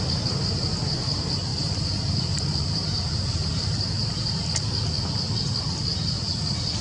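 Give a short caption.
Outdoor ambience.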